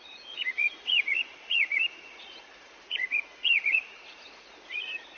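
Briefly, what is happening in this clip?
Birds chirping in short bursts of quick, high notes, with pauses between the bursts, over a soft steady hiss of outdoor background noise.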